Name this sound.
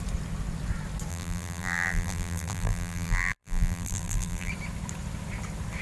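crow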